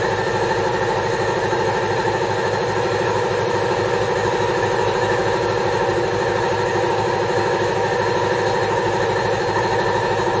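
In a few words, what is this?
air compressor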